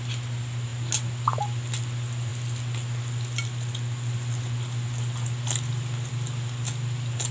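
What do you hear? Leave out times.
Close-up eating sounds: chewing and soft mouth smacks over roast chicken and rice eaten by hand, with scattered small clicks. A steady low hum runs underneath and is the loudest thing throughout.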